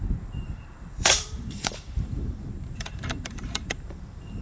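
A single shot from an FX Wildcat MK2 .25 regulated PCP air rifle: a sharp crack about a second in, and about half a second later a fainter smack, consistent with the pellet striking the target downrange. Near the end comes a quick run of light clicks as the side lever is worked to load the next pellet.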